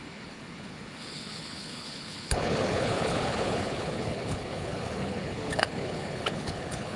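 Small canister gas stove being lit: gas hisses as the valve opens, a sharp click comes about two and a half seconds in as the burner lights, and then the burner's flame runs with a steady noise. A couple of light metal clinks come near the end as the kettle handle is handled.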